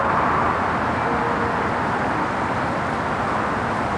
Mid-Town Belvedere, Baltimore, MD, USA - wind/tree
October 2016